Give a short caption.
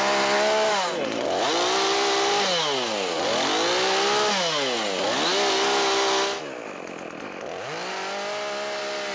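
Makita two-stroke gas chainsaw being started and run.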